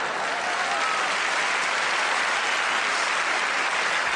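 Live theatre audience applauding steadily, a dense even clatter of clapping.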